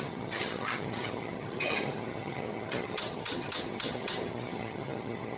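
A pot set down on a stovetop with a light knock, then a gas burner's igniter clicking five times, about four clicks a second, as the burner is lit for a very low heat.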